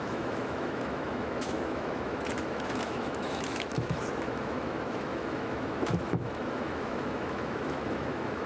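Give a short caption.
Steady rushing fan noise of a laminar flow hood blowing through its HEPA filter.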